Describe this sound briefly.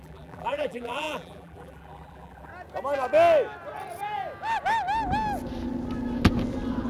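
Voices shouting and whooping in short bursts.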